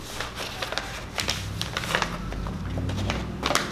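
Sheets of paper being folded and creased by hand: a series of crisp rustles and sharp creasing snaps.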